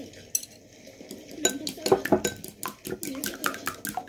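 Chopsticks beating a raw egg in a ceramic bowl: a single click early on, then from about a second and a half in a rapid run of clicks of the chopstick tips against the bowl, about five a second.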